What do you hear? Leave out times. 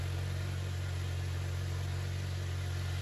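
Straight-piped Farmall Super M four-cylinder engine running hard under load, driving a sawmill blade through a log with a hiss of cutting noise over the engine's deep drone.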